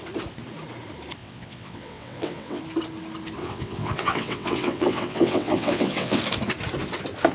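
Dogs moving about, with scattered clicks and rustles that grow busier and louder in the second half, and a short steady whine about two and a half seconds in.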